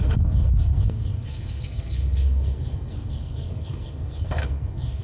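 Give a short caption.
Carrot grated on a stainless steel box grater: runs of quick rasping strokes, broken by pauses and a few low knocks.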